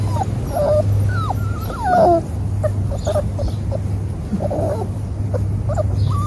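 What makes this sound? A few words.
puppy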